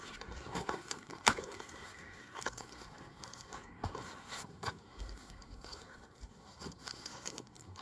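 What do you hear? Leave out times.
Paper and packaging rustling and crinkling as items are lifted and shifted inside a cardboard box, with scattered small clicks and taps.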